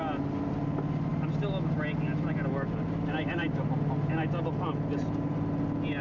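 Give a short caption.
Porsche 930 Turbo's air-cooled turbocharged flat-six heard from inside the cabin at speed on track, its note repeatedly dropping and climbing again as the driver shifts gears, over steady road and wind noise.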